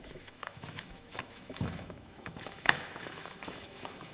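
Folded paper map being handled and unfolded: irregular crackles and rustles of paper, with a dull knock about one and a half seconds in and the sharpest crackle about a second later.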